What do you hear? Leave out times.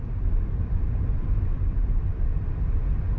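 A car driving along city streets, with a steady low rumble of engine and road noise.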